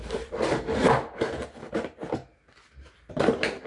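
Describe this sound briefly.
Sticky tape being peeled and torn off a small cardboard box, and the box handled and rubbed, in irregular bursts of scraping and rustling.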